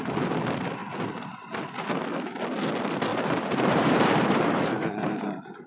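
Wind buffeting a phone microphone on a moving motorcycle: a loud, rough rumble that swells about three and a half seconds in, then dies away suddenly near the end.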